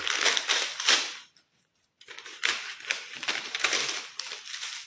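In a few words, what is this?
paper packaging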